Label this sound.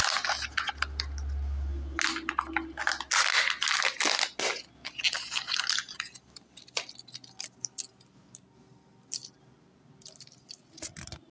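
wrapper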